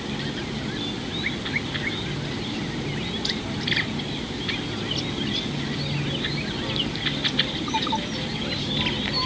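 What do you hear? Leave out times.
Wild birds chirping and twittering, many short calls overlapping throughout, over a steady low hum.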